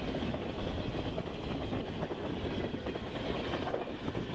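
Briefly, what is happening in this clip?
Freight train cars rolling past at speed: a steady, loud rumble of steel wheels on the rails.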